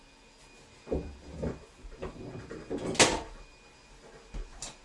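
Several dull knocks and thumps, with a longer scraping rub about three seconds in.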